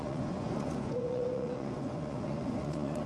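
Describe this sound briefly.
Steady in-flight cabin drone of a Boeing 737 heard from a window seat over the wing: engine and airflow noise with a steady hum.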